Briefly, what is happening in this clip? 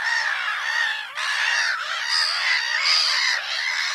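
Black-headed gull colony calling.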